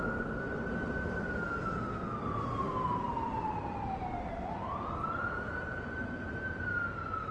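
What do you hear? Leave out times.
Police siren wailing.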